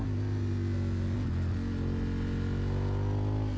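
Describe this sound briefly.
Aprilia Tuono V2's V-twin engine heard from on board, accelerating and easing off again and again.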